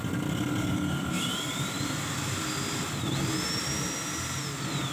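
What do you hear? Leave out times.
Electric angle grinder briefly run as a test.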